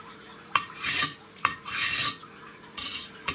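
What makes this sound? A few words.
knife grinding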